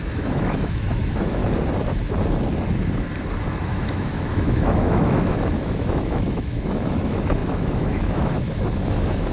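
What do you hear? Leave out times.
Suzuki GD 110S single-cylinder four-stroke motorcycle running steadily at cruising speed, under a continuous rush of wind on the camera microphone.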